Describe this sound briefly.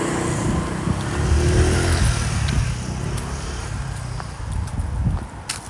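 Outdoor street ambience with road traffic passing.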